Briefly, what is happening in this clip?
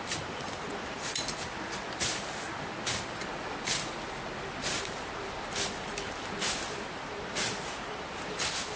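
Machete blade chopping into the forest floor.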